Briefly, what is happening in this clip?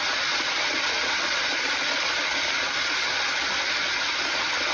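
Heavy rain hitting a moving vehicle's windshield and body, a steady hiss mixed with the vehicle's running and wet-road noise.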